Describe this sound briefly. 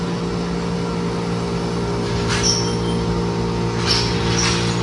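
Steady hum of an electric motor running.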